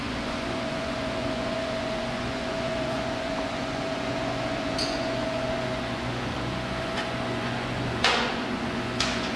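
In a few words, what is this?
workshop machinery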